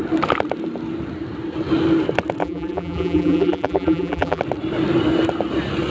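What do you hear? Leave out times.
Riding noise of a two-wheeler on a wet street: a steady hum with a rough rattle.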